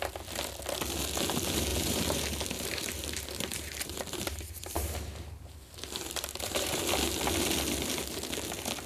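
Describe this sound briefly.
Hands crushing and crumbling soft, powdery reformed gym chalk, a continuous gritty crunching with fine crackles as handfuls are squeezed and sifted back onto the pile.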